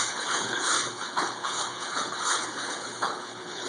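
Soft shuffles and taps of hands being walked across a rubber gym floor, about two a second, with a couple of sharper ticks, over a low steady room hum.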